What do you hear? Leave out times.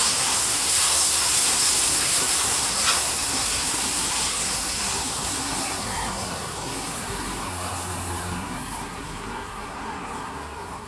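Autec 260 soft-touch automatic car wash spraying water.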